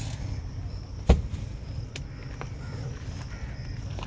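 Metal control levers of a road roller being worked while its engine is off: one sharp metallic knock about a second in, then a few lighter clicks. The machine will not start.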